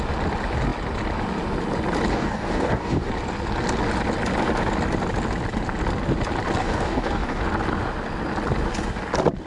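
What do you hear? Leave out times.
Wind rushing over the camera microphone while a mountain bike rolls along a rutted dirt trail, its tyres and frame rattling over the ground in a steady loud noise.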